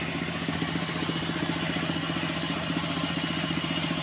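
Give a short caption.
Engine of a cart-mounted portable sawmill running steadily at an unchanging speed with no cutting load, a constant droning hum.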